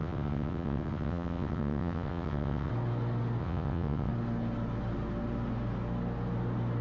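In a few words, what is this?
engine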